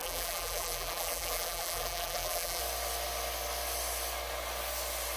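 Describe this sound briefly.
Small bench belt sander running steadily with a constant motor hum.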